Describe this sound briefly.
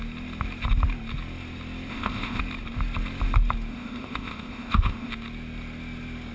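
Can-Am 500XT ATV's Rotax V-twin engine running under load up a steep trail, holding a steady pitch with a few brief dips. Frequent sharp knocks and thumps come through as the machine jolts over the rough, rutted ground.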